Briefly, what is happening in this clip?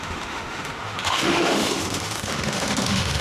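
Small electric motor of a battery-powered toy bus whirring as the bus runs along plastic track.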